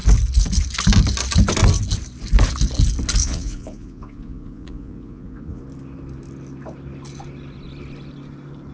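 Water splattering and pattering off a landing net as a netted northern pike is swung out of the lake into the boat, with knocks and thumps of the net and fish against the deck. After about four seconds it drops to faint clicks of the fish being handled in the net over a low steady hum.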